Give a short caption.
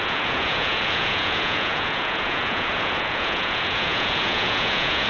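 Loud, steady rush of airflow over the microphone of a small camera riding on a slope glider in flight.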